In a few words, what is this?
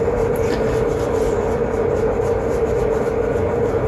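makeup brush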